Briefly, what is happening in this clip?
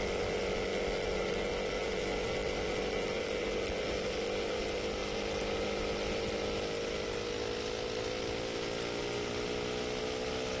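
Motorcycle engine running at a steady cruise.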